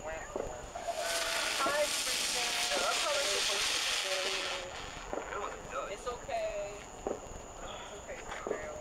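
A firework hissing as it burns for about three and a half seconds, with scattered voices and laughter around it.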